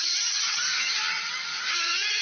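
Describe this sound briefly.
Several nitro RC buggy engines screaming at high revs as they race, their high-pitched whines overlapping and rising and falling in pitch with throttle through the corners and jumps.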